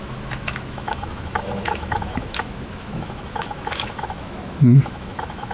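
Light, scattered clicks and taps of a small screwdriver tip working against the plastic trigger-switch parts inside an opened Skil 2248 cordless screwdriver. A brief voice sound comes about five seconds in.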